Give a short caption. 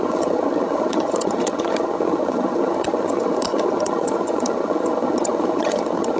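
LEGO plastic bricks handled and pressed together.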